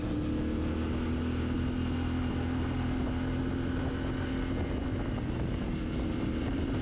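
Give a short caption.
CFMOTO 450MT motorcycle's parallel-twin engine pulling the bike along, its revs rising and falling with the throttle and gear changes.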